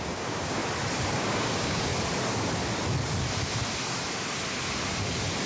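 Sea surf breaking and washing on the shore, a steady loud rush, with wind buffeting the microphone in low rumbling gusts.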